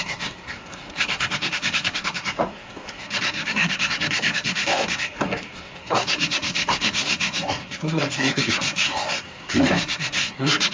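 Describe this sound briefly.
Carved wood being hand-sanded with a small folded piece of sandpaper: quick back-and-forth rubbing strokes in the carved grooves.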